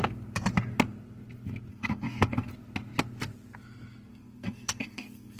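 Thin tool clicking, tapping and scraping against a refrigerator's plastic ceiling light cover while it is probed for a way to pry it off, a quick run of light clicks that thins out after about three and a half seconds. A steady low hum runs underneath.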